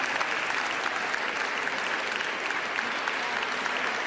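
Audience applauding steadily, with many hands clapping together.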